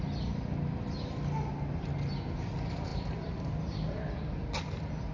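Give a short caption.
Outdoor ambience.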